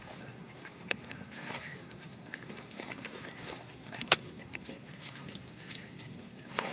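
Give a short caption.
Small river waves lapping and sloshing at the shoreline.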